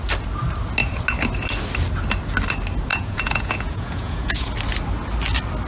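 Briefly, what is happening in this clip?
Hands fastening straps and plastic buckles around a metal fuel bottle on a motorcycle frame: scattered clicks, scrapes and small clinks, with a few sharper snaps.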